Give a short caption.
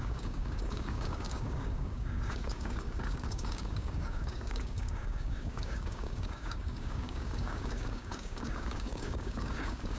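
Mountain bike descending a rough trail at speed: wind buffeting the microphone throughout, with many sharp rattles and knocks from the bike over roots and rocks.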